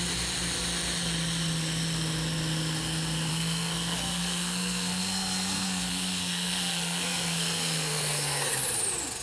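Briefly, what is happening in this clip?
Red International Harvester pulling tractor's diesel engine running flat out under load, dragging the weight sled.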